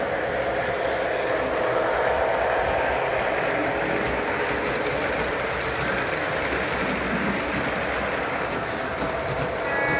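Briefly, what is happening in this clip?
O-gauge model train running on three-rail track, a steady rolling rumble of wheels and motor as the cars pass.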